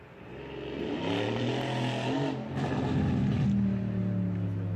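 Mercedes-AMG C63 S Coupé's 4.0-litre twin-turbo V8 running. It grows louder over the first second, rises and falls in pitch, peaks about three and a half seconds in, then settles into a steady low note.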